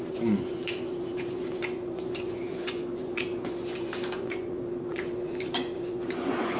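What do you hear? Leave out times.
Close-miked chewing of a mouthful of crispy oven-baked chicken katsu.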